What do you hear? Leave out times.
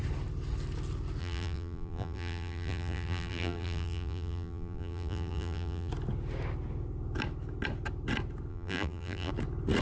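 A kitchen knife chopping fresh leafy greens and their crisp stems on a wooden cutting board.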